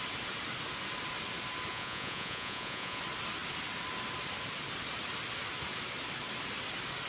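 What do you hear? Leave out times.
N2O/thermoplastic hybrid rocket booster of about 10 kN thrust firing during a static hot-fire.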